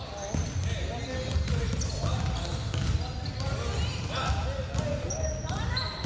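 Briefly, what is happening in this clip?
A basketball being dribbled on a hardwood court: repeated sharp bounces throughout, with players' indistinct shouts and calls over them.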